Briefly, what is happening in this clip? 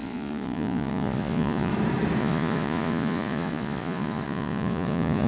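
Turbine engine of a 1:5-scale BVM F-16 model jet running as the jet rolls along the runway. A high turbine whine rises and falls with the throttle over a steady rushing exhaust.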